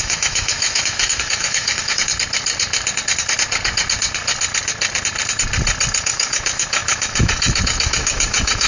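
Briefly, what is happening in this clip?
Paramotor's small two-stroke engine idling steadily, a fast, even pulsing buzz.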